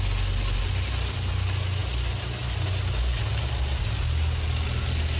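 Car cabin noise while driving on a rain-soaked road: a steady low engine and road drone with a hiss from the wet tyres and rain on the windscreen. The drone dips briefly about two seconds in.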